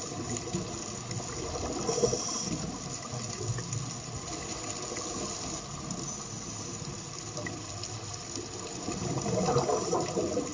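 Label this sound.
diver bubbles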